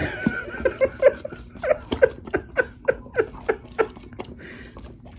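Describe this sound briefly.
Hand-held spray bottle squirting water at a Bernese Mountain Dog, which snaps and chomps at the spray in a quick run of short clicks and gulps. A person giggles in short bursts alongside.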